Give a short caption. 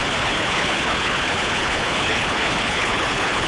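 Loud, steady static hiss from a shortwave web SDR receiver in FM mode as it is tuned across the bands, with no station coming through.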